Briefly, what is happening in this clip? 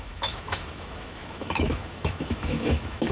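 Irregular small metal clinks and knocks as nuts are put on a Sheldon lathe apron by hand and tightened with a socket ratchet.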